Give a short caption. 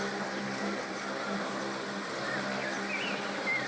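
Robomow RS630 robotic lawn mower's electric motors humming steadily as it drives and mows across the grass.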